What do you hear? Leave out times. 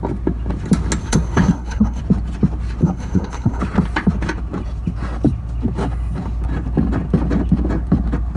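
Socket ratchet wrench clicking in quick runs, with metal clinks of socket and bolt, as the rear shock absorber's mounting bolts are loosened.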